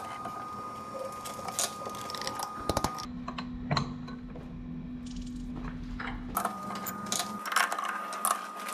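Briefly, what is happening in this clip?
Metal clanks and knocks as a steel bar is loaded and clamped in a lathe chuck.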